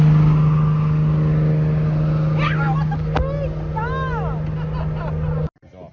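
Car cabin noise: a loud, steady engine drone over road rumble. A voice calls out in a few rising-and-falling cries around the middle, and the sound cuts off suddenly shortly before the end.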